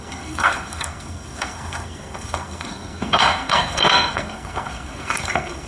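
Hands scooping herb butter from a small glass bowl and working it into a raw turkey: scattered light clicks and soft handling noises, with a few sharper clinks against the bowl a little past halfway.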